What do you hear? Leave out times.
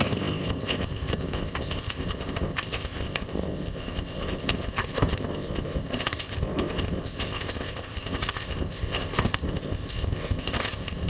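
Downhill mountain bike ridden fast down a dirt forest trail, heard through the rider's mounted camera: a constant low rumble of tyres and air, with frequent sharp knocks and rattles of the bike over bumps.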